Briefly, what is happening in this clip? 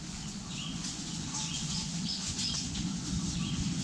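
Birds calling outdoors.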